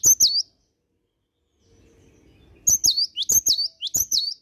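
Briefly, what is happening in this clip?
Cinereous tit singing.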